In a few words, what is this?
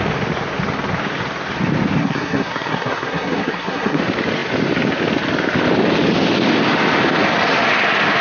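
engine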